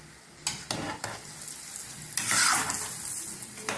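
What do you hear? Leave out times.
Dough balls deep-frying in bubbling oil in an aluminium pot, a faint steady sizzle.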